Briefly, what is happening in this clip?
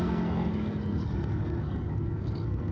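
Car interior noise while driving on a wet road: a steady engine and road rumble with tyre noise.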